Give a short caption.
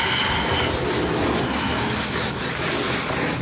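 Rubbing and scratching noises with many small scattered clicks.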